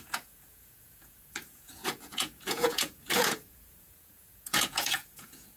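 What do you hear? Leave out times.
Push buttons on a Pyle PT-659DU dual cassette deck clicking and clunking as they are pressed over and over, in single clicks and quick clusters.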